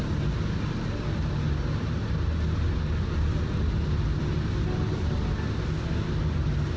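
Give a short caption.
Paint spray booth exhaust fan running steadily, a constant rushing noise with a strong low rumble.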